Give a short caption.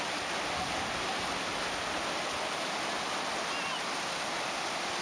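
Small surf breaking and washing up a sandy beach: a steady, even rush of water noise.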